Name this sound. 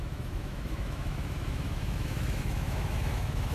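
vehicle engine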